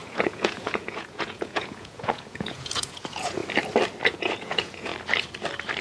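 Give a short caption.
Close-miked chewing of french fries dipped in gravy: a dense run of crunches and chewing sounds, thinning briefly a few times.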